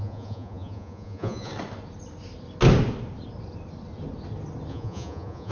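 A Peugeot 206's car doors slam shut twice, about three seconds apart, with a lighter knock about one and a half seconds in.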